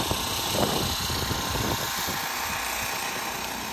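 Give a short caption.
Footsteps trudging through deep, wet snow.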